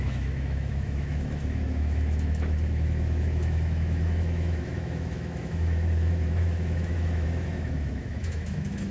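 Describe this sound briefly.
Motor vehicle engine running.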